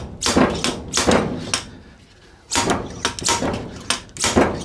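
Slide hammer on a brake-piston puller being struck repeatedly: about ten sharp metal knocks, roughly two a second, with a short pause near the middle. It is hammering at a stuck piston in a Yamaha blue spot brake caliper that has not yet come free.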